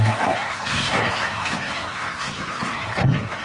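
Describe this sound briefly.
Water poured from a plastic jug over a dog standing in a bathtub, splashing and running off into the bathwater as she is rinsed.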